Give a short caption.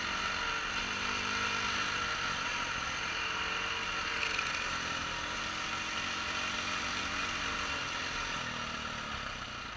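2016 KTM 350 EXC-F's single-cylinder four-stroke engine being ridden on a dirt trail. Its revs rise and fall again and again as the rider works the throttle.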